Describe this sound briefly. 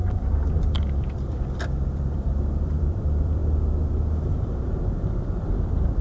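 Car driving, heard from inside the cabin.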